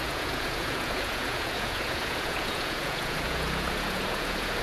南河, Baguali, Nanzhuang Township - On the river bank
stream, On the river bank, Binaural recordings, Sony PCM D100+ Soundman OKM II
Miaoli County, Nanzhuang Township, 15 September 2017